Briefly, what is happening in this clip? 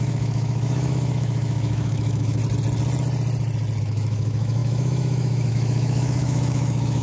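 Monster-truck ride truck's engine running loud and steady while under way, heard from the passenger cage. Its pitch shifts up and down several times as the driver speeds up and eases off.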